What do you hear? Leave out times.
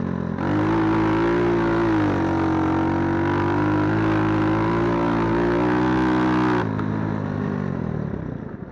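Small 110 cc four-stroke quad engine running hard under load, its revs dipping several times as the throttle is eased and picked up again.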